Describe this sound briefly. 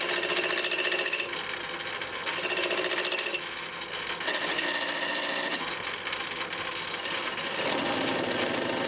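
Scattered clicks and knocks of metal parts being handled.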